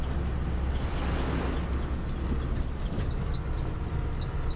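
Heavy truck driving on the highway, heard from inside the cab: a steady, deep rumble of engine and road noise.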